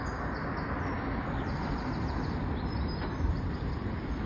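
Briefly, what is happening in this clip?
Road traffic.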